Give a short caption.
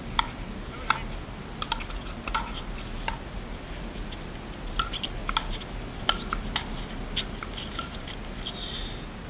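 Pickleball rally.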